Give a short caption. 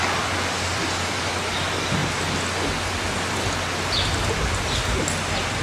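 Steady hiss of background noise.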